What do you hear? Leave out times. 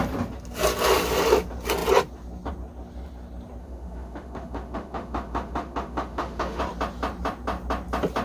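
Chainsaw bar and chain being lifted out of a soaking tub and handled, with rubbing and scraping of metal.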